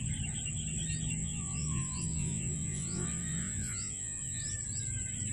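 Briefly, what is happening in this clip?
Dusk chorus over a rice paddy: a steady high-pitched insect drone.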